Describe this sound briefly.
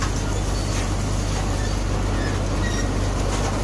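Punni Grain Cruiser combine harvester with a mustard-cutter header working at close range: a steady engine drone under the rattle of the header and threshing machinery, with short high squeaks now and then.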